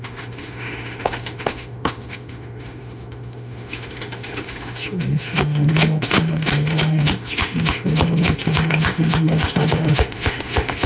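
Tarot deck being shuffled by hand: a few separate card clicks at first, then from about halfway a fast, continuous run of crisp card snaps, several a second. A low hum that starts and stops sits under the second half.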